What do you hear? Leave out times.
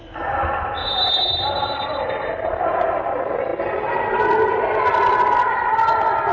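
A handball bouncing on the sports hall floor, with players and spectators shouting.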